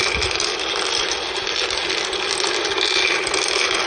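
Raw cocoa beans rattling and clicking steadily as a roaster's rotating stirring paddle pushes them around the pan, rolling like pebbles on a beach. The roaster is in the early part of a gentle, low-temperature roast.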